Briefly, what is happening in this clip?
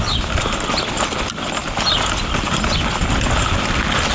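Mountain bike being ridden over a rough dirt trail. Wind rumbles on the microphone while the tyres and the rattling bike give scattered clicks and knocks.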